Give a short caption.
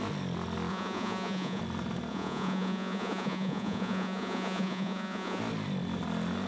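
Yamaha TW single-cylinder four-stroke engine running through an aftermarket stainless full exhaust with a short reverse-cone muffler.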